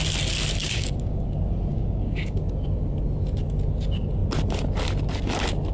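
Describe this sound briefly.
Plastic film wrapping on packs of toilet paper rolls crinkling as a hand handles it.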